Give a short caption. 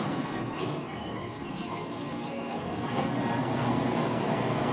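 A Lodal side-loading recycling truck's diesel engine running as the truck pulls up to the curb, its pitch rising and falling.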